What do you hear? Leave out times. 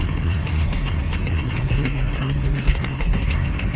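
Team support cars with bicycles on their roof racks driving slowly uphill past: a low engine and tyre hum, with light metallic clinking and ticking.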